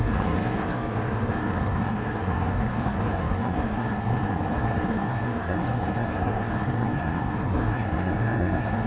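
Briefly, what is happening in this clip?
Steady engine drone and tyre/road noise inside the cab of a lorry cruising at highway speed, with a faint steady high whine on top.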